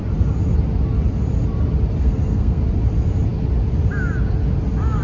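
Outdoor park ambience with a steady low rumble of distant city traffic. A faint high chirp repeats about twice a second, and a bird calls several times near the end.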